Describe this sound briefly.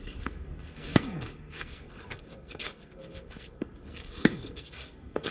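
Tennis balls struck by racket.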